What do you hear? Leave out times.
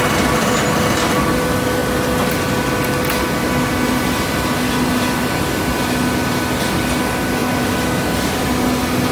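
Hydraulic baler running with a steady mechanical hum.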